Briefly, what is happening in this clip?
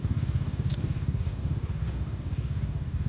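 Steady, deep rumble of an engine running off-camera, pulsing rapidly.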